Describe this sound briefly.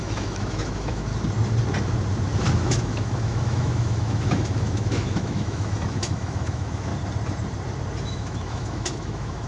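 A truck's engine running at low speed, with a steady low drone under continual rattling and clanking from the truck's body as it rolls over a rough gravel road.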